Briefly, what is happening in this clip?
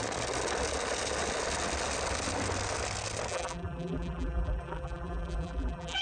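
Dry cat food kibble pouring from a paper bag into a plastic container.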